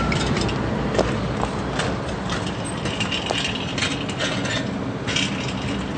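Street background: a steady low rumble of traffic with scattered small clicks and clinks.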